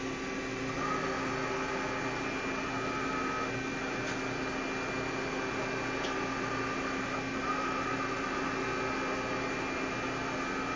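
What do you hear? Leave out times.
Steady hum of running machine-shop equipment.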